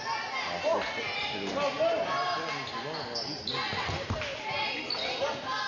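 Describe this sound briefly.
Basketball dribbled on a hardwood gym floor amid steady crowd chatter, echoing in a large gym.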